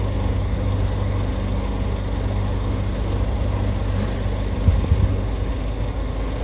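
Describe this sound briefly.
Car engine idling with a steady low hum, slowly fading a little, with a few faint knocks.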